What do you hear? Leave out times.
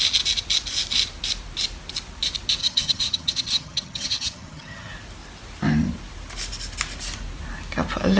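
Pastel pencil scratching across sanded UART pastel paper in rapid short strokes during fine detail layering.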